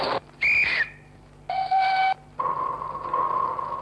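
1948 musique concrète built from spliced railway recordings. A noisy rattling passage cuts off abruptly, then come two short whistle blasts, the first gliding down in pitch and the second a chord of several steady tones. A steady high tone sets in near the end.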